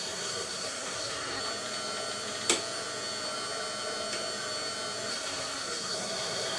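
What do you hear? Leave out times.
Hydraulic pump of an RC hydraulic mobile excavator, a scale Caterpillar M322D, running with a steady whine that wavers a little in pitch as the boom and arm move.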